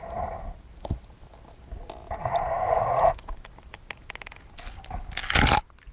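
Underwater camera being hauled up through an ice-fishing hole, heard from the camera itself: muffled underwater rumbles and a few ticks, then two loud bursts of splashing and scraping as it comes out of the water onto the ice near the end.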